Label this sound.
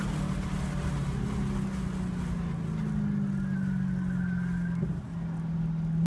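car engine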